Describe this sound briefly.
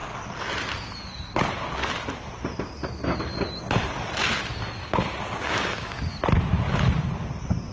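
Aerial fireworks display: a rapid, irregular run of sharp bangs from bursting shells, about a dozen, several trailed by crackling.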